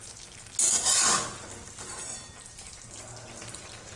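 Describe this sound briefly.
A flat metal spatula scraping against a metal kadai as it stirs a moist curry of potato, eggplant and tomato, in five separate strokes spread out with quiet pauses between them.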